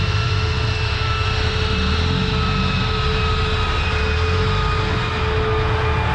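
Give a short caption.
Prepared Peugeot 106 S16 on a chassis dyno, its 16-valve four-cylinder and the dyno running loud with a heavy low rumble. Several whining tones slide slowly down in pitch, and a steady higher whine holds underneath.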